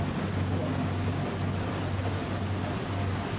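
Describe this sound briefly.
Motorboat engine droning steadily while water rushes and splashes in the boat's churning wake.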